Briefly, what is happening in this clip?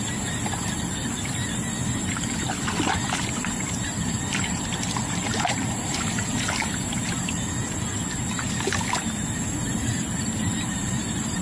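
Shallow muddy water sloshing as someone wades and gropes through it by hand, with scattered short splashes, over a steady background hiss.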